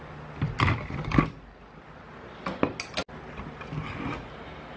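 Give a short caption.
Handling sounds of a circuit board being moved on a cutting mat while a resonant capacitor is pulled off it: a few scattered knocks and clicks over a low steady hum.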